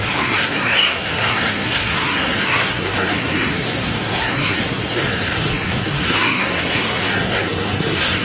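Loaded coal hopper cars rolling past, their steel wheels rumbling steadily and clattering over the rail joints, with short high squeals now and then.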